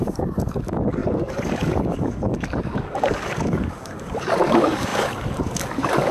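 Wind rumbling across the microphone of a camera on the bow of a moving kayak, with water splashing against the hull now and then, loudest about four and a half seconds in.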